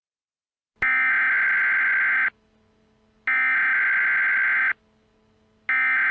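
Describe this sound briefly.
Emergency Alert System tones.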